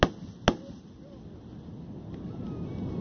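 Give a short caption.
Fireworks going off at close range.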